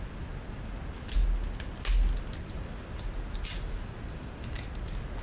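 Craft knife slitting the plastic shrink wrap on a deck of cards: a few faint crackles and sharp clicks, the loudest about two seconds in, against near silence.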